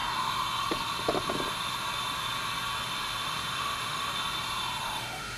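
HAAS vertical mill spindle spinning at high speed, about 15,000 RPM, on the last step of a warm-up program: a steady high whine. Near the end the whine drops slightly in pitch and fades as the spindle winds down.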